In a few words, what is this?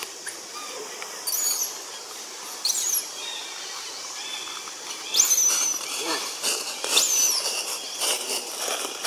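baby monkey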